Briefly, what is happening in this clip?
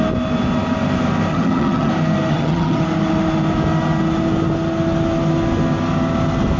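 A Terex RT230 crane's Cummins 5.9L six-cylinder turbo diesel running at a steady speed, with steady whining tones over the engine rumble.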